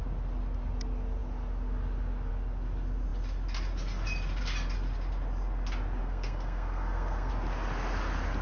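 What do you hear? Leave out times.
Steady low rumble of motor vehicles or traffic, with a faint steady hum and scattered light clicks.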